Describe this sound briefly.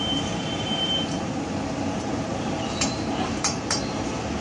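Jalebis frying in a large iron kadhai of oil.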